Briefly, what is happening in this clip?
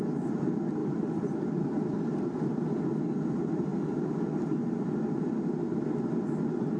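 Steady airliner cabin drone heard from a window seat on an Airbus A300-600R in flight: engine and airflow noise, loud and even, low and unchanging.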